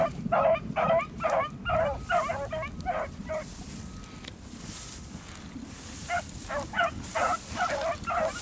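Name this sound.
beagle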